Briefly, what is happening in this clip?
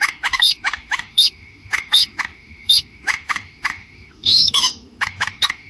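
Bird-lure recording of rail calls, sintar crake mixed with moorhen (mandar), made for night mist-netting. The calls come as many short, sharp notes in quick, irregular succession, some gliding in pitch, over a faint steady high tone.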